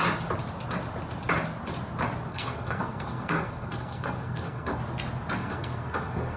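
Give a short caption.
An ATV lift raising a quad.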